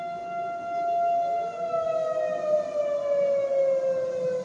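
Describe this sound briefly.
Outdoor civil defense warning siren sounding its monthly test tone.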